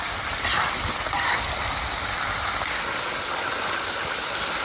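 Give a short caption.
Pieces of lamb frying in hot fat in a large steel wok, a steady, dense sizzle that starts abruptly.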